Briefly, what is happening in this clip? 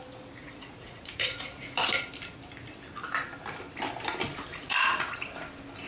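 Small toy cars clinking against glass bowls as they are dipped and moved about in water, with several sharp, irregular clinks.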